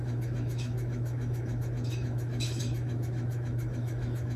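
A few faint scratchy strokes of a makeup brush working powder, over a steady low hum.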